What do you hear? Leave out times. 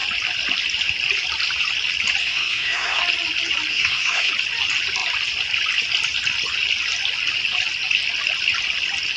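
Small woodland stream trickling steadily over stones, a faint, even running-water hiss.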